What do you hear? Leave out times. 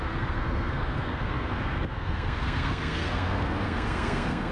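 Steady road and wind noise of a car driving along a city street: a loud low rumble under a rushing hiss that swells several times.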